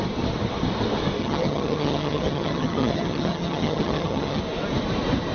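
A passenger train of Indian Railways blue sleeper coaches rolling past close by on the adjacent track: a steady, dense rattle and rumble of wheels on rails.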